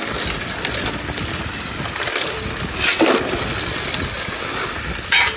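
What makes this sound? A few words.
shovel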